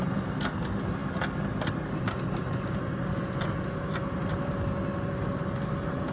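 Vehicle engine running steadily, heard from inside the cab, with scattered light clicks or rattles and a faint steady whine.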